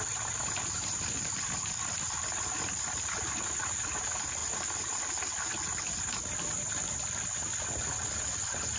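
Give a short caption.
Insects, such as crickets or cicadas, chirring in a steady, unbroken high-pitched drone.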